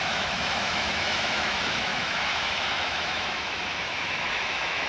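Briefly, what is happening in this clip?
Airbus A330-941 (A330neo) jetliner's Rolls-Royce Trent 7000 turbofans at takeoff power: a loud, steady jet roar as the aircraft accelerates down the runway away from the listener on its takeoff roll.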